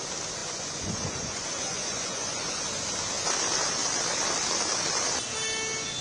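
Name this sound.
rain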